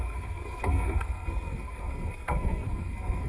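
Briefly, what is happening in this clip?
Water rushing and splashing along the hull of a Melges 24 sailboat sailing fast, with wind buffeting the microphone as a steady low rumble.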